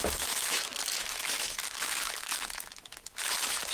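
A clear plastic bag of Lego pieces crinkling and rustling as it is pulled open by hand, with a sharp snap about a quarter second in. The crinkling eases off briefly near three seconds, then starts again.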